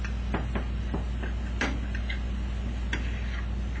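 Fork clicking and scraping against a skillet while stirring crumbled sausage and onions: a few irregular taps, the sharpest about two seconds in.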